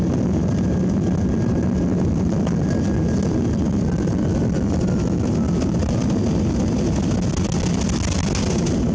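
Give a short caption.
Airbus A330-300 cabin noise while the airliner rolls along the runway after landing: a steady low rumble of engines and wheels.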